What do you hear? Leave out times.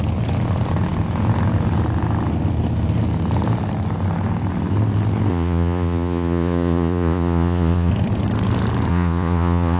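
Several large cruiser and touring motorcycles riding past one after another through a hairpin, their engines making a loud, continuous rumble.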